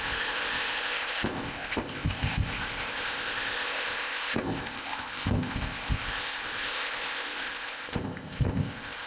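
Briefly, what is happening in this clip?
Aerial fireworks display.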